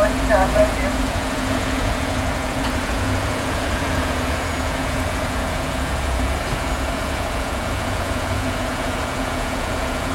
McDonald's, Swaythling, Southampton, UK - 007 Drive Thru
7 January, 21:06